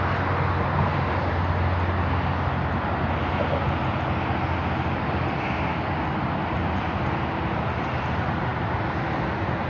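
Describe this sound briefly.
Steady rumble of road traffic on a highway bridge over the river.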